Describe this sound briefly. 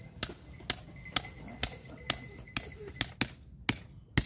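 A hammer knocking a blade down through a large striped catfish on a wooden board to chop it into pieces.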